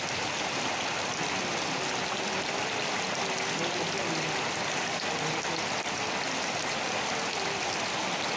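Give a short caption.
Steady rain falling, an even hiss of drops that holds constant with no gusts or breaks.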